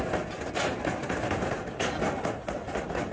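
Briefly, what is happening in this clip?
Adhesive flashing tape being pulled off its roll and pressed onto corrugated galvanized steel roof sheets: a steady crackling and ticking of the tape peeling, with hands and tape rubbing on the metal.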